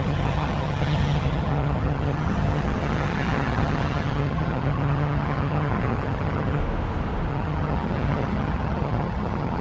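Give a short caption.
City street traffic.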